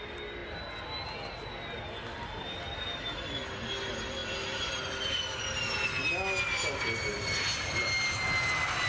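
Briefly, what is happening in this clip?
Turkish Air Force F-16 jet on landing approach with its gear down.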